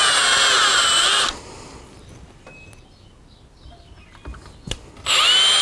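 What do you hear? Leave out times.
Cordless drill drilling out a rivet in a chainsaw bar nose, pressed hard into the metal.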